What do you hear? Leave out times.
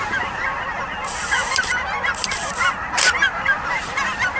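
A large flock of birds calling continuously, many short calls overlapping into one dense chatter.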